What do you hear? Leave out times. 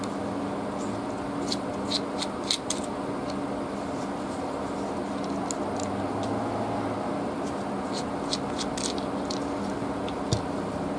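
Small, sharp metal clicks and light taps at irregular intervals as a folding knife's parts and tiny screws are handled during disassembly, over a steady low background hum.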